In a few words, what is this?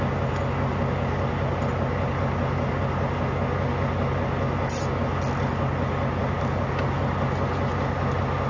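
truck engine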